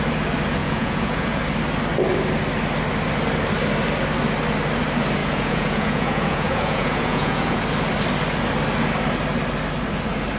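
Steady mechanical hum and rumble, with one sharp knock about one and a half seconds in.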